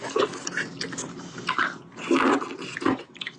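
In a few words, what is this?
chewing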